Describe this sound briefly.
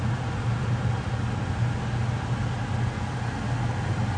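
Outdoor air-conditioner condensing units running.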